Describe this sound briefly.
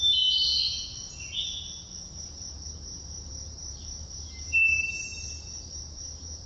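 A steady, high-pitched insect trill, like a cricket or cicada, runs throughout.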